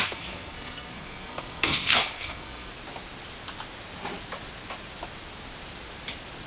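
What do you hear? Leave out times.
Target rifles on a covered firing line.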